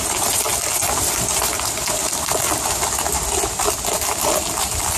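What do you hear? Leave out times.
Rabbits chewing a head of cabbage: a faint, irregular patter of small crisp crunching clicks as many mouths bite and chew the leaves at once.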